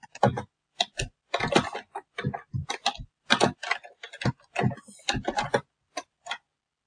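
Keystrokes on a computer keyboard: a quick, irregular run of clicks for about six seconds, a short pause, then a few more clicks near the end.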